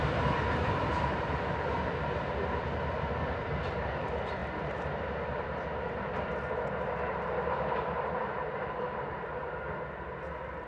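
Rear distributed-power GE ES44AC locomotives' GEVO V12 diesel engines running, a steady whine over a low drone, fading slowly as the end of the train moves away.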